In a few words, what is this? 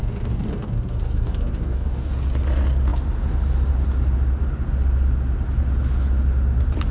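wind noise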